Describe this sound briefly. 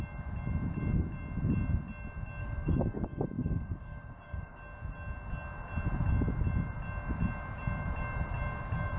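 Railroad grade-crossing warning bell ringing steadily while the crossing gates are down, with irregular low rumbling underneath.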